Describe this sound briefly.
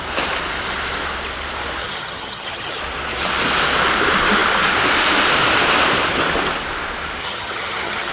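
Small Baltic Sea waves washing softly onto a sandy beach.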